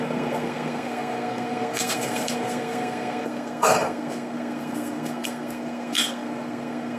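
A stainless steel milk pitcher is set down on a wooden counter with a loud metallic clank just before three and a half seconds in, after a few light clicks. About two seconds later there is a sharp plastic click from a milk bottle's cap, all over a steady low hum.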